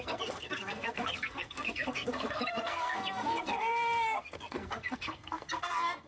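A flock of young chickens calling over one another in many short overlapping calls as they crowd the keeper at feeding time. One longer, clearer call stands out about three and a half seconds in.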